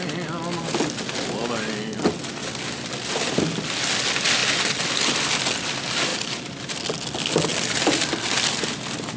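Clear plastic shrink-wrap crinkling and rustling as it is pulled off cases of boxed miniatures, with a few knocks of small cardboard boxes being set down on the table.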